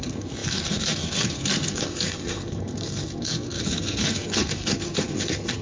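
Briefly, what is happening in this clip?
Knife slicing through a wedge of raw green cabbage on a plastic cutting board: a quick run of crisp, crunchy cuts.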